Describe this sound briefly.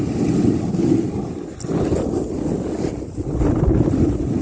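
Snowboard sliding and carving down a steep slope of soft snow, the snow rushing and scraping under the board, with wind buffeting the microphone. The rushing swells and dips over and over.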